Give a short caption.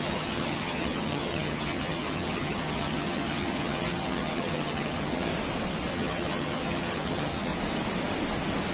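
Floodwater pouring through the open spillway gates of a dam at full discharge: a loud, steady rush of churning white water.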